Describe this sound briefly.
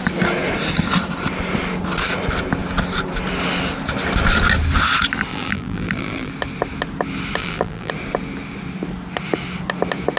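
Robotic lawn mower running with a steady low hum.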